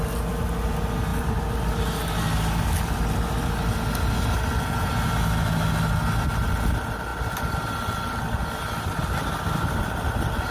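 Kubota DC-70 combine harvester's diesel engine running steadily as the machine maneuvers on its tracks, with a faint steady whine over the engine note.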